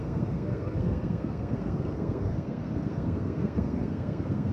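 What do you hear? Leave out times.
Steady low rumbling noise, like air buffeting the microphone, with no clear separate events.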